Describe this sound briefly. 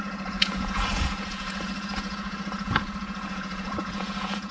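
Small inflatable boat's outboard motor running steadily at low speed, a constant drone, with a few low thumps and sharp clicks on top.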